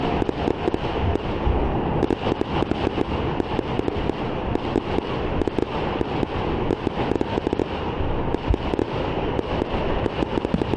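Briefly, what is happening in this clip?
Fireworks display going off.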